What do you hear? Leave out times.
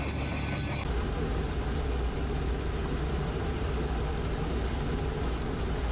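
Kubota combine harvester running steadily as it cuts and threshes adzuki beans.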